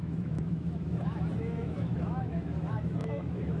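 Rally car engine idling with a steady low rumble.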